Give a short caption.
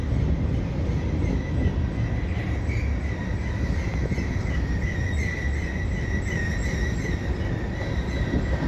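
Norfolk Southern mixed freight train's cars rolling past: a steady rumble of wheels on rail.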